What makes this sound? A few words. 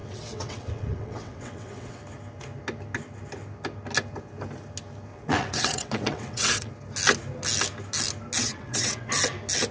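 ratchet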